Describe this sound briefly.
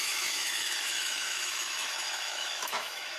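Angle grinder winding down after being switched off, its whine falling in pitch and fading.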